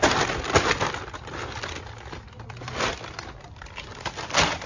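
Large brown kraft-paper bag crinkling and rustling as it is shaken open and handled, with sharper crackles in the first second and again about three and four and a half seconds in.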